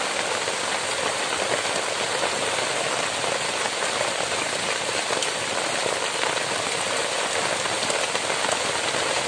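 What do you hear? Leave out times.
Heavy rain falling steadily on the leaf-and-grass shelter and the surrounding foliage, an even hiss of drops with no change in strength.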